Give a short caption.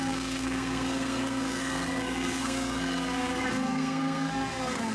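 ASV RT-120 compact track loader running a hydraulic rotating tree saw whose circular blade spins against a tree trunk.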